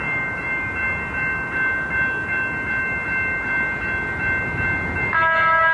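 A train's multi-note air horn blasts about five seconds in, the warning for the grade crossing, over a steady high ringing tone and low rail rumble.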